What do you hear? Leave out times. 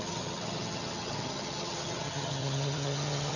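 VAZ 2106's four-cylinder engine held at high revs during a burnout, spinning the rear wheels in a cloud of tyre smoke.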